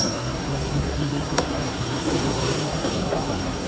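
Low-speed street traffic: a motor scooter and a car driving slowly past, with a steady low engine hum and one light click about a second in.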